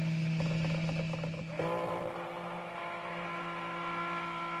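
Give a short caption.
Immersion (stick) blender motor running steadily in cold-process soap batter in a glass bowl, mixing the oils and lye water together.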